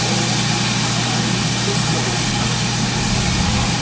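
Steady steam hiss with a low hum underneath from BR Standard steam locomotives, Britannia-class 70013 Oliver Cromwell and 9F 92214, standing in steam with their fires lit.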